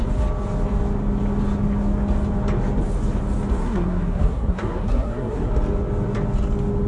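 Steady low drone of a ship's engines and machinery, with a held hum through it and a few light knocks, like footsteps on steel.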